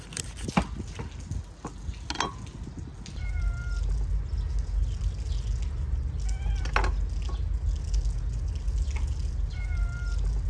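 A cat meowing in a few short calls, two of them about six seconds apart, among sharp knife taps and cuts on a wooden cutting board as raw chicken is cut up. A low steady rumble runs underneath.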